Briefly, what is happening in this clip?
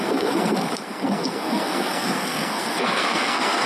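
Town street traffic and road noise heard from a moving bicycle, with cars and a truck running close by. The sound changes abruptly several times, as short stretches are cut together.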